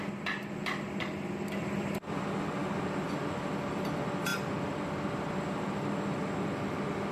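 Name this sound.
snap-ring pliers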